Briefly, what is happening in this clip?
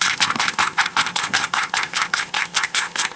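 Spiral coil whisk beating eggs in a ceramic bowl.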